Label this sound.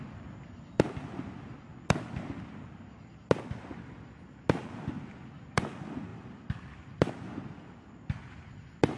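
fireworks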